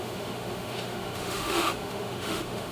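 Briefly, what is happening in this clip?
Thread being pulled through the stitching holes of a small leather moccasin.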